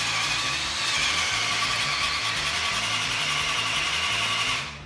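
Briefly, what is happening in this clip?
Einhell 18 V brushless cordless drill in first gear boring a 32 mm spade bit into a hard wooden beam.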